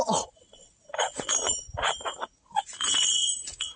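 Heavy rusted iron chain links clinking together as the chain is handled, a series of sharp metallic clanks that ring briefly, about six strikes in all.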